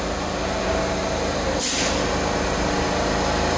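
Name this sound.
subway train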